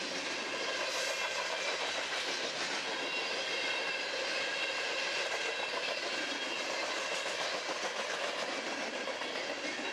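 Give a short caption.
Coal train hopper cars rolling past at speed, steel wheels on rail making a steady clatter.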